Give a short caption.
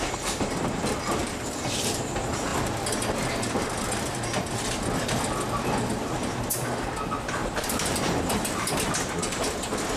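Peter Witt streetcar running along the track, heard from inside the motorman's cab: a steady rumble of wheels and motors with scattered clicks.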